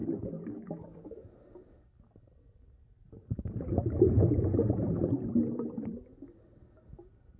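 Underwater bubbling and gurgling in two swells, the second starting about three and a half seconds in, each fading away.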